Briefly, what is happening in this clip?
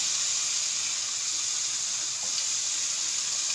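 Tempeh cubes and peanuts sizzling in a hot frying pan as sweet soy sauce is added and they are stirred with a spatula.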